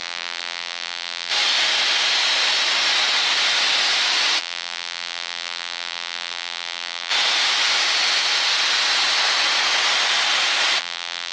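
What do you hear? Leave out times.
Boeing 747-200's four turbofan engines running at taxi power: a steady, loud jet roar with a high whine.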